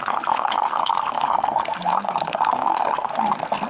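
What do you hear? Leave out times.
Water pouring steadily.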